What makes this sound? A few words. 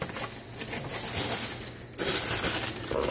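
paper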